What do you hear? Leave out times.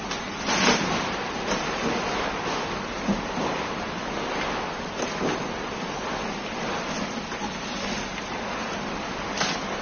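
Rustling and crinkling of an insulated delivery bag's foil-lined lining and polyester fabric as hands fit and adjust its inner panels, with a few sharper crackles.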